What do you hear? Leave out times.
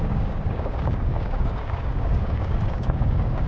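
Wind noise on the microphone over the steady rumble of a Nissan Titan pickup driving along a dirt road, with a few small ticks scattered through it.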